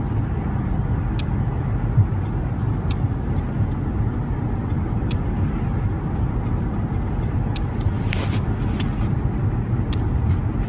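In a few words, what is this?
car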